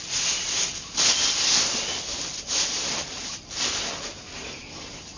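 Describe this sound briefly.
Rustling of a black handbag being handled and opened, in several short noisy bursts.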